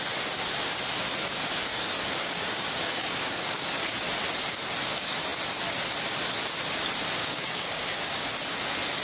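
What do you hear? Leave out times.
Torrential rain pouring down and splashing on brick paving and puddles, a loud, steady, unbroken hiss.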